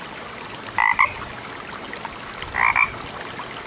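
A frog croaking three times, each call short and spaced about a second and a half apart, over a faint steady hiss.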